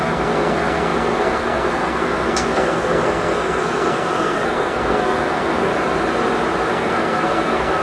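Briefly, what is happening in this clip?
Steady mechanical hum of a powered-up SMTCL STC-34300 CNC hollow spindle lathe.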